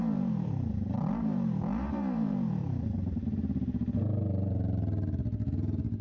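Kawasaki Ninja 400 parallel-twin engine idling, blipped three times in quick succession with the pitch rising and falling each time. From about four seconds in it settles into a steady, lower engine note as the bike rides off at low speed.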